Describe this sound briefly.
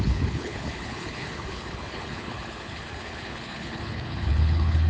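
Rail maintenance-of-way machines running along the track past the listener, a steady mechanical noise with a low rumble.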